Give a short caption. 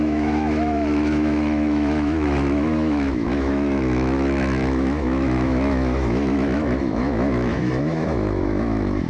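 Dirt bike engine running under a changing throttle while being ridden off-road.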